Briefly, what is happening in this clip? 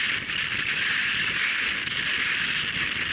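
Wind rushing over the microphone of a motorcycle-mounted camera, with the motorcycle's engine faintly rising in pitch as it pulls away.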